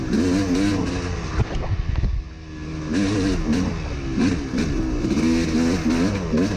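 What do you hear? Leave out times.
Two-stroke Yamaha YZ250 dirt bike engine being ridden hard, its pitch repeatedly rising and falling as the throttle is rolled on and off.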